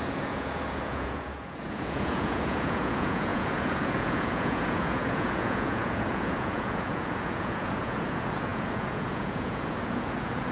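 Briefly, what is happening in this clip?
A tram ride with the steady hum of the traction motors and the running noise of the moving tram.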